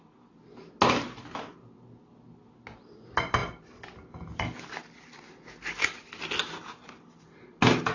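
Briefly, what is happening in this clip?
Hard bars of soap being set down and shifted in a glass dish, with irregular clacks and short scrapes of soap against glass.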